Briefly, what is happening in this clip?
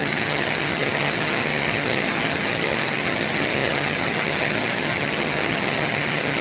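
Mountain river tumbling over boulders in small cascades: a steady, unbroken rush of water.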